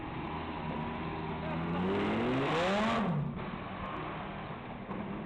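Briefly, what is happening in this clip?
Lamborghini Gallardo Spyder's V10 being revved.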